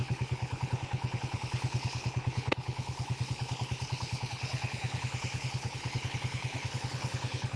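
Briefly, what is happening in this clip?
Motorcycle engine running slowly with a fast, even beat.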